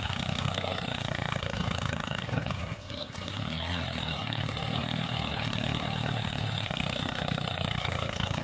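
Tractor engine running steadily at idle, dipping briefly about two and a half seconds in.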